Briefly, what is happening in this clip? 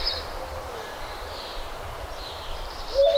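Birds calling.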